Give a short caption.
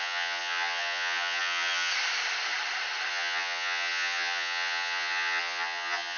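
Steady road and tyre noise of a car driving at expressway speed through a road tunnel.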